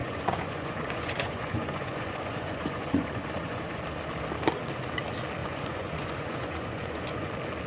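Saag curry boiling hard in a metal pot over a chulha fire: a steady bubbling hiss with a few small pops.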